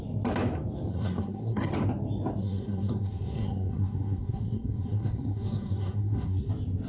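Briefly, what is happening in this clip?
A 22 mm combination wrench clicking and knocking against a windscreen-wiper spindle nut as the nut is worked loose, a few sharp clicks at a time, over a steady low hum.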